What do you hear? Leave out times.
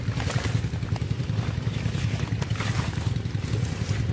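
A steady low engine drone, with scattered small wet clicks and splashes from hands working in mud and water.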